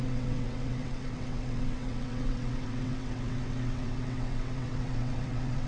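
Twin-engine Beechcraft G58 Baron in cruise flight, its two six-cylinder piston engines and propellers making a loud, steady drone in the cabin with a constant low hum and its overtones.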